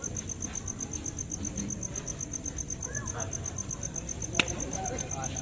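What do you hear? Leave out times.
Crickets chirping in a steady high-pitched pulsing trill.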